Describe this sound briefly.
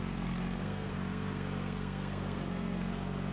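John Deere 420 garden tractor's air-cooled Onan twin-cylinder engine running steadily as the tractor drives and pushes snow with its front plow blade.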